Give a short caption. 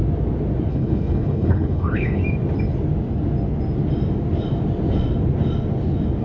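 Bombardier R142 subway car running between stations, heard from on board: a steady loud rumble of wheels on rail.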